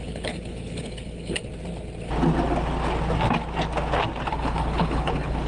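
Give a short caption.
Tractor engine running steadily while its mixer bucket discharges wet concrete down a chute, a gritty crackling pour.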